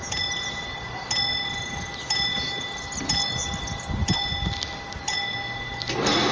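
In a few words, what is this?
crossing bell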